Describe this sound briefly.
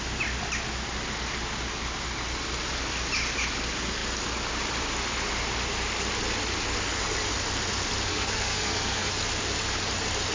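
Steady rush of water churning in a canal lock chamber as it fills or empties through the paddles, over the low, even pulse of a narrowboat's diesel engine ticking over.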